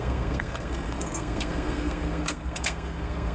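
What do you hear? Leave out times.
Kubota tractor's diesel engine idling steadily, with several sharp jingles and clicks from the key ring hanging off the ignition key.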